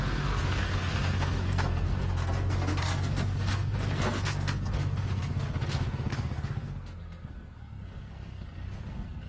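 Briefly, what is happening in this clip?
Land Rover Series 1 with a swapped-in Td5 five-cylinder turbodiesel, driving over rough off-road ground with a low engine note and many short clicks.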